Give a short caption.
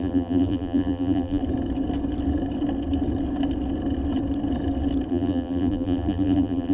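Steady wind and tyre noise on a camera mounted on a moving bicycle on asphalt.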